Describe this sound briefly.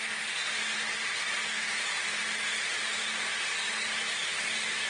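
Double-blade edging saw (MADREW DCKWW 10/15) running steadily, with a constant machine drone and a low hum that throbs at a slow, even beat.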